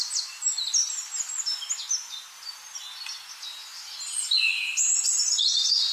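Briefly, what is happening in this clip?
Songbird singing.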